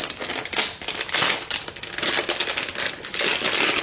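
Parts packaging being torn open and crinkled by hand: a dense, irregular run of crackles and rustles.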